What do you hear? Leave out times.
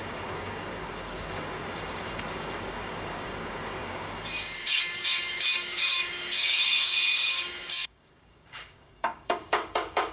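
Flexible-shaft rotary tool grinding on the steel plate of a helmet.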